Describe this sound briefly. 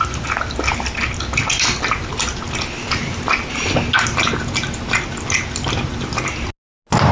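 Shiba Inu lapping milk from a stainless steel bowl, faint, with irregular wet clicks of the tongue.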